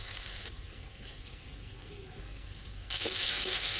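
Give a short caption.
Sliced onions and green chillies frying in hot oil in an aluminium kadai.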